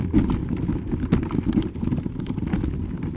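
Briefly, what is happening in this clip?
Loud rumble and buffeting on a moving camera's microphone, with frequent sharp knocks and rattles throughout.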